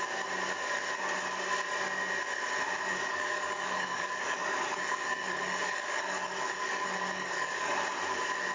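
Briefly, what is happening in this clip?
24-inch Värnamo metal shaper running, its ram going back and forth taking light cuts across a steel part.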